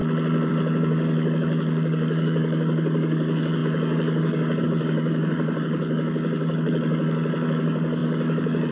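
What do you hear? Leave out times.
A steady engine drone: a low, even hum with a rushing noise over it, unchanging throughout.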